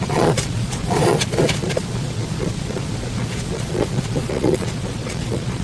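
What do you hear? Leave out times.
Pen nib scratching and tapping on paper in short, irregular strokes while a line drawing is inked.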